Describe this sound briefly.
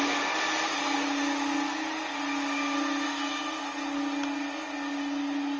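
Electric local trains (EMUs).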